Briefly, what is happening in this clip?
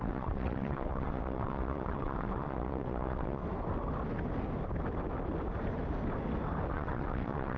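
Steady rush of wind over the microphone of a camera on a moving bike, with a constant low rumble underneath.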